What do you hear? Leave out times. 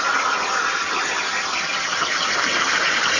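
CNC plasma torch cutting steel plate: the plasma arc and its air jet make a steady crackling hiss.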